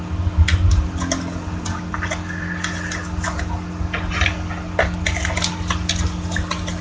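Scattered light clicks and taps, irregular and a few per second, over a steady low electrical hum.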